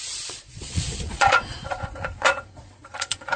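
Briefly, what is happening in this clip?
Ratchet wrench clicking in several short runs as it tightens the oil drain plug on the sump, each click ringing slightly.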